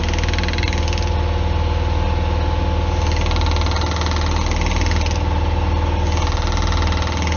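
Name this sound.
engraving tool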